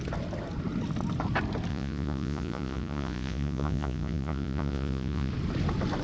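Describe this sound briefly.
Wind rumbling on the microphone over wave noise from a jetski drifting on choppy open sea, with scattered small clicks and splashes.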